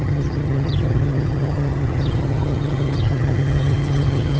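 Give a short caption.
A vehicle engine running steadily with a low, even rumble.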